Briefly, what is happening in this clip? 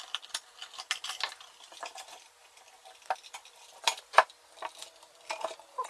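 Lamp cord being pulled back through a metal lamp base and ceramic lamp body: scattered light rustles, ticks and taps as the plastic-insulated wires and lamp parts are handled.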